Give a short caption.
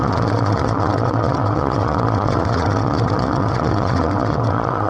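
Steady wind and road noise on a bicycle-mounted action camera riding in a road-race peloton: a constant low rush with faint ticking from tyres and drivetrain.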